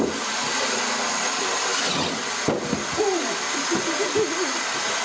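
Electric motors of a wheeled Power Cube shooter prototype, geared 10:1, spinning their wheels with a steady whir. Two sharp knocks come through it, about half a second in and about two and a half seconds in.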